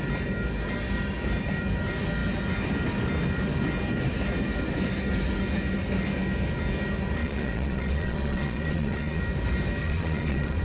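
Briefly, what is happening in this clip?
Yellow ballast cars of a freight train rolling past close by: a steady rumble of steel wheels on the rails, with scattered clicks and a thin steady ringing tone above it.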